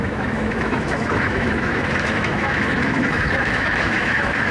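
Casters of wheeled, metal-framed partition boards rolling over stone paving: a steady rattling rolling noise.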